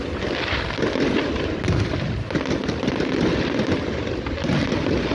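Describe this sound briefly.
Fireworks display.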